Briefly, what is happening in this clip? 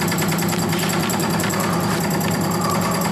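A sewing machine runs steadily with a fast, even stitching rattle over a constant motor whine.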